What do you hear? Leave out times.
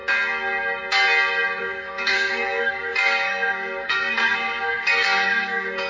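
Church bells in an open belfry ringing for a service.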